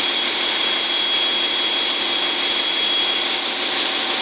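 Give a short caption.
Ship's engine room with the large main marine diesel engine and its machinery running: a loud, steady din with a constant high whine over it.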